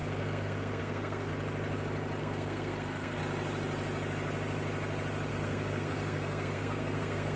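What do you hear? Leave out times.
Lister four-cylinder diesel generator engine running steadily.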